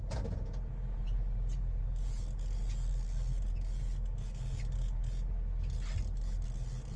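Boat engine running steadily as a low drone, with a few light knocks and rattles over it.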